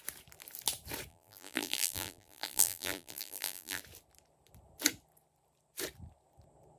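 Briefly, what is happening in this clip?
Glossy slime being squished, folded and stretched by hand: wet crackling and popping of trapped air pockets in irregular clusters.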